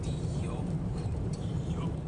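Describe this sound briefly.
Steady low rumble of a vehicle driving on a dirt road, with road and wind noise heard from inside the cabin.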